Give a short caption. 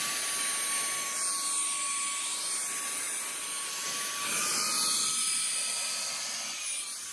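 Lydsto Duo Plus cordless handheld vacuum running with a steady high motor whine and rushing air, its pitch shifting a few times as the suction load changes.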